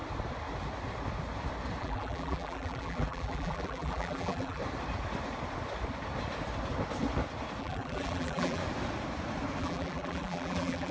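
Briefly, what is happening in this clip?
Indian Railways passenger coach running at speed, heard from inside: a steady rumble of wheels on rail with scattered clickety-clack over the joints.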